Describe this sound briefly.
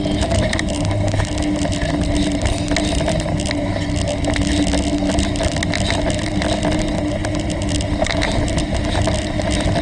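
Steady rolling rumble with a constant hum from a bicycle towing a child trailer along a paved street, with scattered clicks and rattles.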